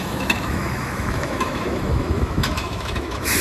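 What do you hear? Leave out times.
MBTA city bus engine rumbling low as the bus pulls slowly away from its stop.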